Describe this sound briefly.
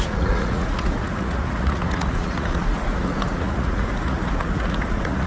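Steady rain with a hiss and scattered small ticks of drops.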